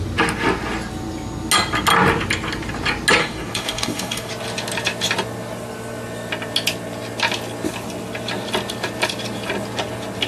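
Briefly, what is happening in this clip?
Irregular metallic clicks and taps of a hex key and Allen-head bolts working in a steel bracket on a wooden crib rail as the bolts are turned in, with bursts of quicker clicking in two stretches.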